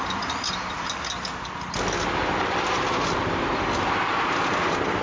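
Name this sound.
traffic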